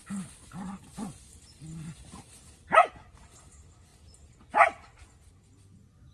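Australian cattle dog giving a string of short low growls, then two sharp barks a little under two seconds apart.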